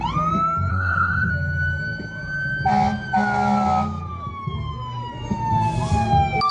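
Emergency-vehicle siren wailing: it rises to a high pitch, holds, slides slowly down, then rises again near the end. Two short horn blasts sound over it, about two and a half seconds in and again about six and a half seconds in.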